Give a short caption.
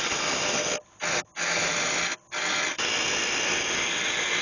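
Lathe chisel cutting into a spinning oak blank on a wood lathe.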